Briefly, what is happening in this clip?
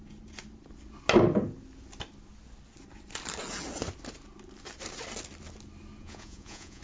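Plastic shrink-wrap being cut and pulled off a CD in a cardboard slipcase.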